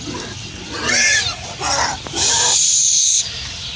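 Pigs squealing in three harsh calls: a short one about a second in, another near the middle, and a longer, louder one that cuts off suddenly near the end.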